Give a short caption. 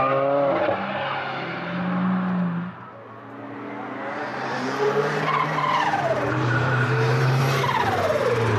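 Single-turbo Toyota GT86's flat-four boxer engine revving up and down repeatedly while drifting, with tyres screeching through the slides.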